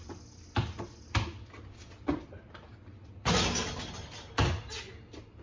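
Basketball bouncing on a concrete slab: about five sharp thumps at uneven intervals as it is dribbled, with a rougher, longer noise of about half a second a little past halfway.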